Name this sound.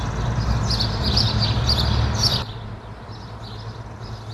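bird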